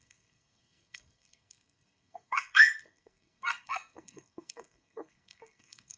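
A young puppy gives a quick run of high-pitched yips about two and a half seconds in, loudest near the third second, then two more about a second later, followed by small wet smacking clicks of licking and chewing at an egg yolk.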